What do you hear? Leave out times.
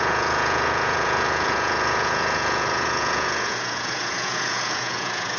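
Vertical milling machine cutting a metal part, the spindle and cutter running loud and steady.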